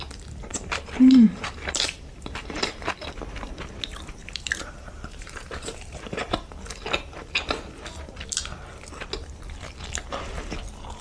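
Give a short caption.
A person biting and chewing crisp Indian street-food snacks such as puris, with many small crunches throughout.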